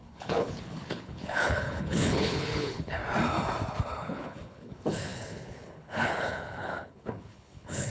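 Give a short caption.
A woman breathing heavily.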